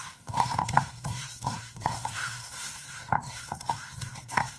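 Wooden spatula stirring and scraping whole coriander and cumin seeds around a dry pan, the seeds rattling against the pan as they are dry-roasted. The stirring starts a moment in and goes on in quick, uneven strokes.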